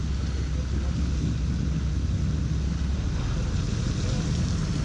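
A vehicle engine idling steadily: a low, even rumble with no revving.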